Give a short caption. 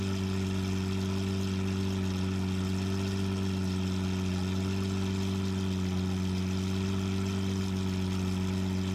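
Lamborghini Murciélago V12 idling steadily at its exhaust tips, holding an even, unchanging pitch with no revving.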